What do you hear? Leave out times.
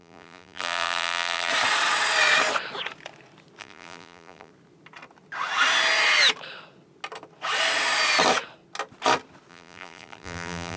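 Cordless drill boring into a pine shelf board in about six bursts.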